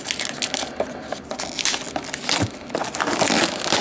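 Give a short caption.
A cardboard model box with a clear plastic window being handled and opened: crinkling plastic and rustling, scraping cardboard with small clicks.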